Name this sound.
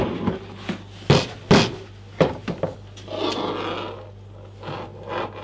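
ratcheting screwdriver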